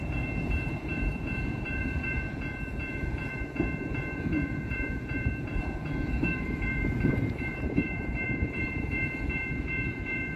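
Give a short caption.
Freight train of autorack cars rolling past, a continuous rumble of wheels on the rails, with a steady high ringing over it from the grade-crossing warning bell.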